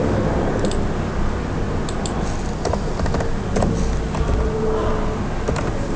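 Computer keyboard keys and mouse clicks, scattered and irregular, as a date is typed into a form field, over a steady low background hum.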